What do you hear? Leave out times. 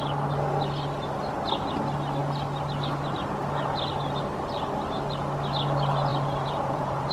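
Eurasian collared dove cooing, a low coo phrase repeated over and over with short pauses, while small birds chirp quickly and high in the background.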